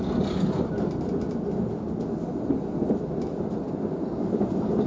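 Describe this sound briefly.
Blackpool replica Vanguard tramcar 619 running along the track, heard from on board the open-sided car: a steady low rumble of steel wheels on rails and the running gear, with a few faint clicks.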